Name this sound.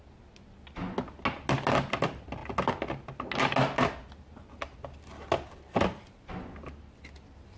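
bottles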